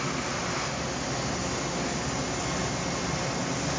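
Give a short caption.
2004 OKK HM100S horizontal machining center milling a metal part, with a steady, loud hiss of coolant spray and cutting over the running machine.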